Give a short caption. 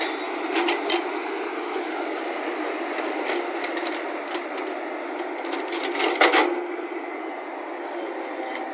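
Volvo hydraulic crawler excavator running steadily as it digs soil, with a handful of short sharp cracks and knocks as the bucket strikes and breaks into the ground.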